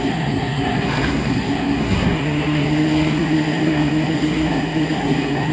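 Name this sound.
engine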